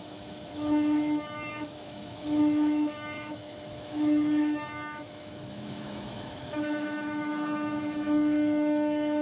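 CNC router spindle whining as its bit carves a rope-twist pattern into a wooden door panel. The cutting tone swells in short pulses about every second and a half, then holds for a longer pass of about three and a half seconds near the middle, over a steady hiss.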